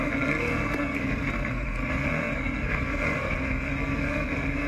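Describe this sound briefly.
A dirt-track stock car's engine heard from inside the car, running hard at racing speed. Its pitch rises and falls in long swells as it laps.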